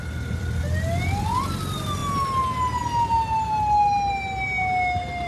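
A siren sounds one wail: its pitch rises quickly about half a second in, then falls slowly over several seconds. Car engines run low beneath it.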